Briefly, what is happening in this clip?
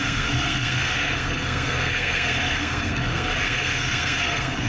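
BMW touring motorcycle cruising at steady speed: a constant rush of wind and road noise over the low drone of its engine.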